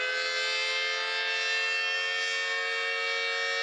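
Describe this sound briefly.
Recordings of civil defense warning sirens played back to back. First a multi-tone siren winds up and holds a steady chord.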